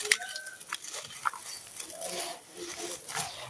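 Dry sand-and-cement lumps crushed and crumbled by hand, a run of gritty crunches and sharp crackles at irregular moments as the dusty chunks break apart.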